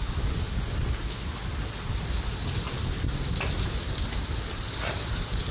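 Heavy rain pouring onto wet cobblestones and pavement, a steady hiss. Two sharper ticks stand out, about a second and a half apart past the middle.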